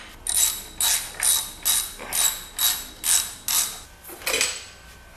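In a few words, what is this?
ratchet wrench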